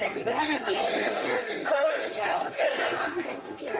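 Several people talking at once: overlapping chatter of a group, with no words standing out.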